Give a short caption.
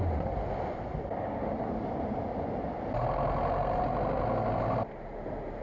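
Off-road 4x4 engines running hard as the vehicles drive through water-filled ruts, with water splashing.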